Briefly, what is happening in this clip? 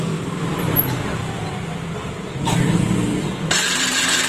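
Yamaha Vega R New's single-cylinder engine spun over on its starter with the spark plug out and grounded against the cylinder head for a spark test. The cranking comes as two steady whirring bursts.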